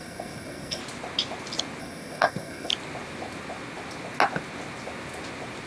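Two sharp computer mouse clicks about two seconds apart, with a few fainter clicks before them, against near silence.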